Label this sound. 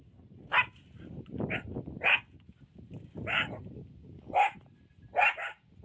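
animal call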